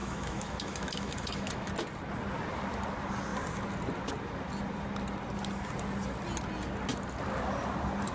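Aerosol spray-paint cans hissing in short bursts, with a few sharp clicks and knocks of cans handled on a folding table, over steady street traffic noise.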